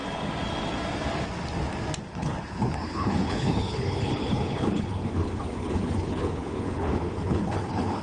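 Electric street tram running close by on its rails: a steady rumble of wheels on track, with a short high wheel squeal about three seconds in.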